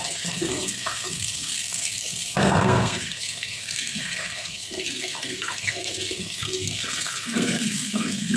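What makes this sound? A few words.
water tap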